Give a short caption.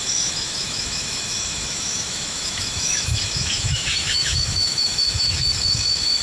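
Insects singing.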